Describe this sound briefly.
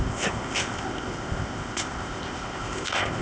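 Outdoor ambience: a steady low rustle with scattered clicks and knocks.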